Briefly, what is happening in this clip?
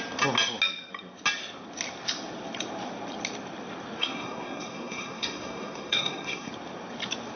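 Table knife and spoon clinking and scraping against a large grilled clam's shell and ceramic bowls as the clam meat is cut in its shell.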